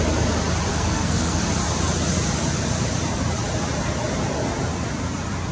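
Steady rushing background noise with a low rumble underneath, easing off slightly toward the end.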